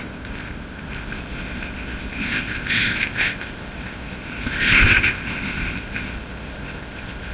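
Handling noise from a fishing rod and spinning reel: light rustling and small clicks over a low haze of wind and water. About four and a half seconds in, an arm rubs across the chest-mounted camera, making one loud brushing thump.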